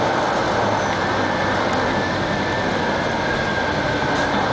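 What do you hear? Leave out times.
Detroit Diesel Series 60 diesel engine and Allison B500R automatic transmission of a 2002 Neoplan AN-460 articulated bus running steadily, with a whine that slides down in pitch a few times.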